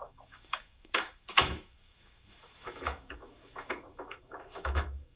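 Office door being pulled shut, with heavy thuds about one and a half seconds in and near the end, small clicks, and the rustle of a coat being put on.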